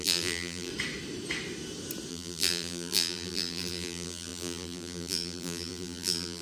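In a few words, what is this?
hammer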